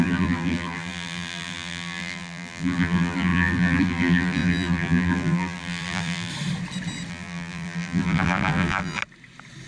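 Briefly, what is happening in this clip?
A scuba diver breathing through a regulator underwater.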